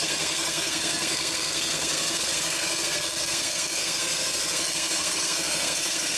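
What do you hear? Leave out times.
Stuart 5A vertical model steam engine running fast on compressed air, with a rapid, even exhaust and mechanical beat.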